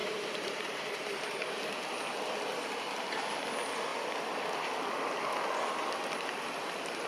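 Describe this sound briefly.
Steady outdoor background hiss.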